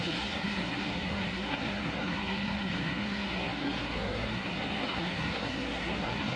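Kobelco hydraulic excavator's diesel engine running steadily while the machine works, with a faint whine that rises and falls in pitch a few times.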